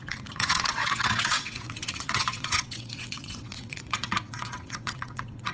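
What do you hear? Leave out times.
Scattered clicks, clinks and rattles of a key-locked fire alarm pull station being handled and opened, its housing and parts knocking together in bursts.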